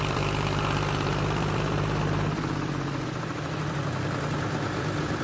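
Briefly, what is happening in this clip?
Diesel tractor engines running under load while one tractor tows a Sonalika DI 60 that is stuck deep in mud.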